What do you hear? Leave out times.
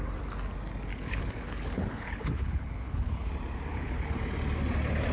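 Road vehicles driving past.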